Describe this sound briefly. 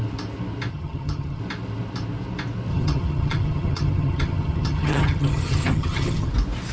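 Kubota Grand L4760 tractor's diesel engine idling, heard from inside the cab.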